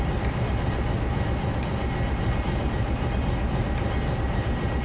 Blenheim Road, Christchurch, New Zealand - Diesel train engine in NZ Railways workshop
Climbed on the wall next to The Warehouse's carpark to record the engine using a Zoom H4n